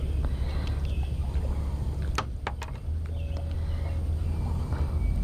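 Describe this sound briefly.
Wind buffeting the microphone in a steady low rumble.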